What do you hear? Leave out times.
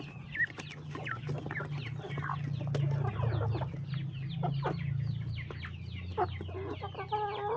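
A flock of hens and roosters clucking steadily at close range while they feed, with many sharp taps of beaks pecking the ground close by.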